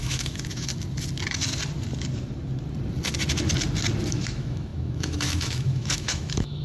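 Kitchen knife cutting through the tough rind of a whole pomegranate, an irregular run of short, crisp scrapes and clicks.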